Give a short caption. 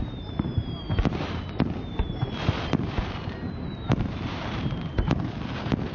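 Aerial fireworks going off in quick succession.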